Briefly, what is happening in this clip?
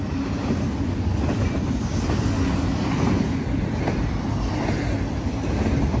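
Double-stack intermodal freight cars rolling past close by: a steady heavy rumble with repeated clacking of steel wheels on the rails.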